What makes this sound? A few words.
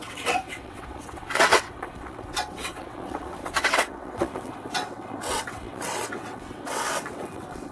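welder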